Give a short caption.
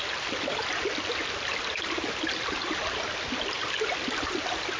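A shallow stream running over rocks: a steady rush of water with many small splashing ticks.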